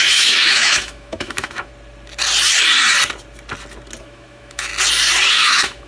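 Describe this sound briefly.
Freshly stropped carbon-steel hunting knife slicing through a sheet of paper.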